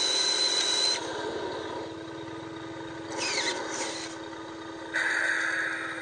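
Radio-controlled dump truck straining in deep mud: a steady motor hum, with three bursts of higher, whining drive noise as throttle is applied. The bursts come at the start, near the middle, and over the last second and a half, and the whine slides up in pitch as the first two begin.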